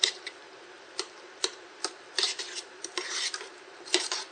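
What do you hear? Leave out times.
A metal spoon stirring and scraping mashed cauliflower in a stainless steel saucepan.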